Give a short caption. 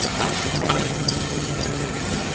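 Heritage railway passenger train in motion, heard from aboard: a steady rumble from the running gear with scattered clicks as the wheels clatter over the rail joints.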